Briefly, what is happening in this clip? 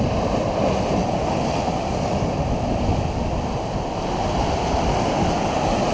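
Ocean swell breaking over a rock ledge and rushing through a narrow gap into a tidal pool.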